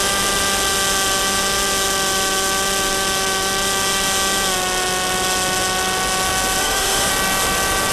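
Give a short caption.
Motor and propeller of a 36-inch flying-wing RC plane, heard from a camera mounted on the plane: a loud, steady whine over a rushing noise.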